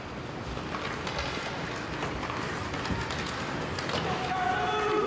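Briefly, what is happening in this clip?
Youth ice hockey play: skate blades scraping on the ice and sticks clacking on the puck in a few sharp hits, under the steady hum of the rink.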